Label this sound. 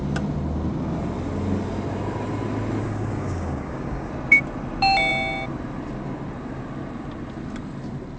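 car horn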